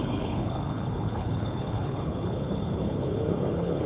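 Steady low rumble of a moving road vehicle, heard from on board as it travels along a wet street.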